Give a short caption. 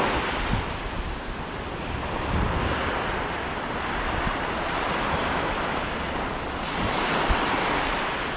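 Small Gulf of Mexico waves breaking and washing up a sandy beach.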